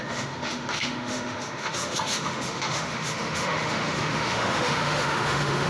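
Light clicks and rubbing of small metal engine parts being handled, over road traffic. An engine drone grows louder through the second half and cuts off abruptly near the end.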